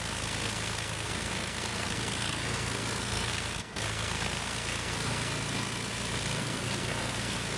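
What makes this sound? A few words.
aircraft engine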